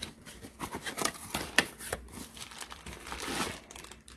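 Cardboard figure box being handled: flaps opening and the inner packaging sliding out, with irregular rustling and scraping of card and a few sharper clicks around two seconds in.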